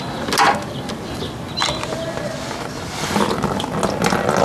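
A few sharp clicks of pliers working the radiator's drain plug loose, then, from about three seconds in, coolant starting to run out of the radiator into a drain pan, growing louder.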